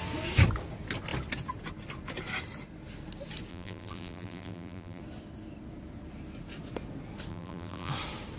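Inside a pickup truck cab at a conveyor car wash: a power window whirs up and thumps shut about half a second in, followed by a few sharp clicks. After that comes a steady low hum of the truck and the wash machinery.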